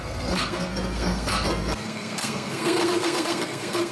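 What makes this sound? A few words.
metalworking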